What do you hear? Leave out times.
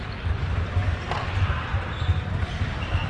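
Ice hockey rink ambience: a constant low rumble with three faint, sharp knocks from play on the ice, and faint distant voices.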